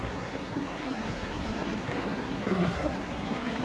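Steady rush of a fast, shallow river current running over rocks along the bank, with some surface splashing.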